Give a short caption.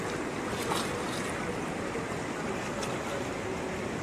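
Fast mountain river rushing steadily around boulders.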